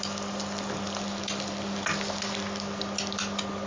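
An egg deep-frying in hot oil in a wok, sizzling steadily with frequent sharp pops and crackles.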